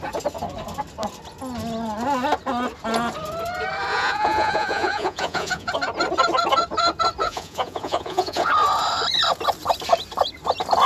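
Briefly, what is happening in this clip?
Broody hen clucking on her nest, with newly hatched chicks peeping under her.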